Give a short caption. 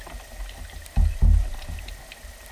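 Muffled low rumbling and knocking picked up by a GoPro in its underwater housing: water surging around the camera and the housing shifting and bumping as it moves.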